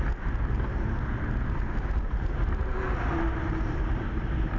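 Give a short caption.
Steady rumble and rushing noise inside a Quest velomobile's enclosed hood as it rolls along a wet road in the rain: tyre and road noise with wind against the shell.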